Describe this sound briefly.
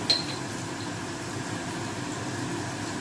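Vegetables frying in hot oil in a nonstick frying pan.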